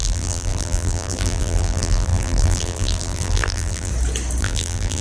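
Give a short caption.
Steady rain falling, an even hiss with scattered drips ticking through it.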